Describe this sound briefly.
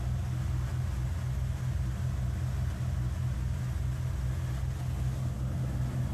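A motor boat's twin engines running steadily under way, a deep, even drone with a fine regular pulse, over a haze of water and wind noise.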